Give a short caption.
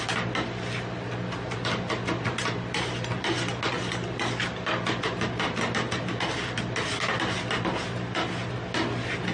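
Two metal spatulas chopping and scraping on a chilled steel rolled-ice-cream pan, working crushed Pringles into the cream base: rapid, irregular metal clinks and scrapes over a steady low hum.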